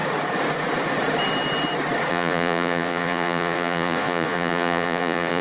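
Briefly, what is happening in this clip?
Steady engine and propeller noise of a small plane heard inside the cockpit, even in level throughout.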